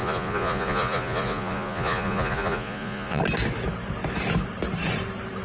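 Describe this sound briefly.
Water poured into the base of a stovetop moka pot.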